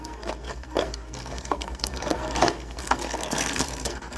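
Clear plastic bag crinkling as hands handle and unwrap figure parts packed inside it: an irregular run of small crackles.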